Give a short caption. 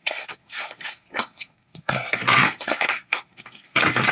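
Scissors cutting open a cardboard coin holder: a string of irregular snips and cardboard rustles.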